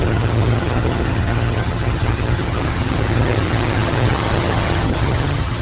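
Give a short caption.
A motorboat under way: the engine makes a steady low drone beneath water rushing past the hull and churning in the wake.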